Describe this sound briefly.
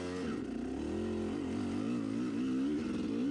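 Dirt bike engine revving up and down as it is ridden.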